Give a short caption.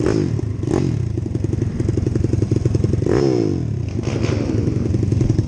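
IMR 190cc pitbike's single-cylinder engine heard from on board, running with a run of quick throttle blips.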